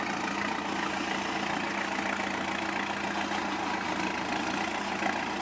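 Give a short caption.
Cummins 4BT four-cylinder turbo diesel in a Jeep YJ running at low, steady revs, with no revving, as the Jeep crawls a rock ledge.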